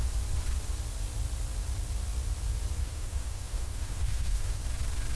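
Laser-vibrometer pickup of a red ramshorn snail feeding on the inside of a small glass light-bulb globe: faint scraping bites of its rasp-like tongue, a few near the end ringing briefly at the glass globe's own resonance. Under it runs a steady hiss and a low rumble.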